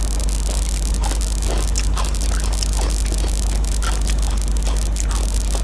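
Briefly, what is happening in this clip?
Fingers mixing rice with chicken curry and pulling at a piece of chicken, heard as soft wet squishes and small scattered clicks. A steady low hum and hiss run underneath.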